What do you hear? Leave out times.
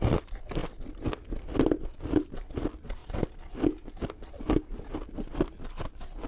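Shaved ice being bitten and chewed: a continuous run of crisp, crackly crunches, with a few louder bites.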